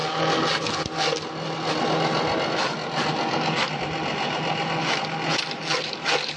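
Small forage chopper (mesin cacah) running steadily with a constant motor hum, its blades shredding cabbage fed in by hand with an irregular crackling chop as the cut pieces spray out of the outlet.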